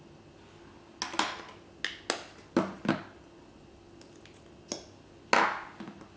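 Hard makeup cases and compacts clacking against each other and against a surface as they are handled and set down: about eight sharp clacks in loose pairs, the loudest near the end.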